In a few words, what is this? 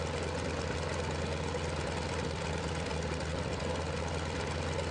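engine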